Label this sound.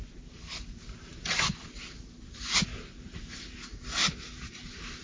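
shovel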